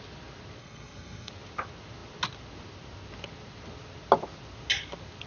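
A few sparse, faint computer keyboard keystrokes, single clicks spaced irregularly, the loudest a little past four seconds in.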